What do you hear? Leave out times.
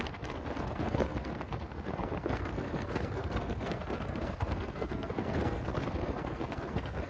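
Steady wind rush on the microphone of an open Willys CJ3A Jeep travelling fast downhill, over the running of its four-cylinder Go-Devil flathead engine.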